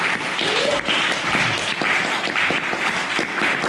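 Audience applauding, a dense patter of many hand claps.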